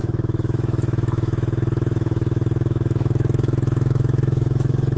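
Motorcycle engine running steadily at low, even revs.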